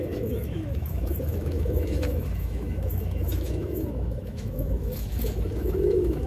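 Domestic pigeons cooing: low throaty coos that come in spells, loudest about six seconds in and again at the end.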